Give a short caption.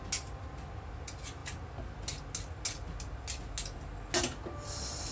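Hand vegetable peeler scraping down a carrot in quick repeated strokes.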